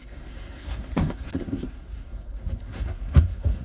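Light handling noises: a few soft knocks and rustles, with one sharper knock about three and a half seconds in.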